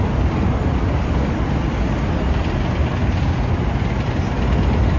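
Steady road traffic noise from passing vehicles, a low, even rumble with no distinct events.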